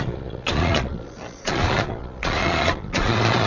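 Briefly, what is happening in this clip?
Electric plow winch on a Can-Am Defender HD8 running in about six short bursts as its new switch is pressed. Each press brings the winch motor in at once: the switch is no longer intermittent.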